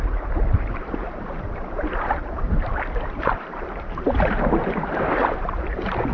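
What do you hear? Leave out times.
Sea kayak under way in choppy water: paddle blades dipping and splashing and small waves slapping the hull, with wind rumbling on the microphone.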